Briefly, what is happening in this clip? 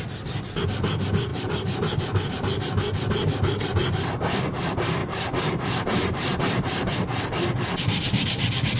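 Pearl-oyster-shell blade of a miniature knife rubbed back and forth on a coarse #140 diamond sharpening plate.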